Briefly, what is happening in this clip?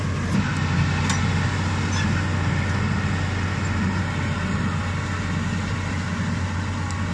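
Massey Ferguson 6485 Dyna-6 tractor's six-cylinder diesel engine running steadily under load, pulling a Krone Big Pack square baler at work.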